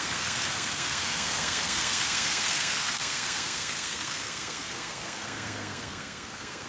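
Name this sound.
wind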